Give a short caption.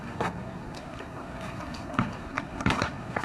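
A basketball bouncing on a concrete driveway: a few separate bounces.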